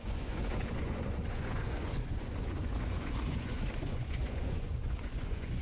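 Downhill ride on a Commencal Meta AM mountain bike: wind buffeting the microphone over the rumble of tyres on a dirt trail, with scattered small clattering knocks from bumps.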